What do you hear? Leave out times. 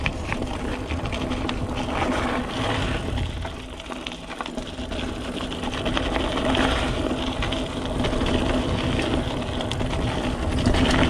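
Mountain bike riding downhill on dirt singletrack. The tyres roll and crunch over the dirt, the bike rattles, and the rear hub gives a steady mechanical buzz while coasting.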